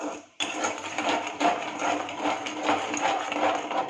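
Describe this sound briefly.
Spatula scraping and clinking against a steel kadai in a quick, uneven run of strokes, stirring thick mango pulp and sugar as it cooks down into a jelly.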